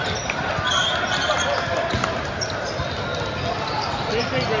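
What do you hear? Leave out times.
Echoing hubbub of a large indoor volleyball tournament hall: many overlapping voices, with occasional thuds of volleyballs being hit and bounced on the courts.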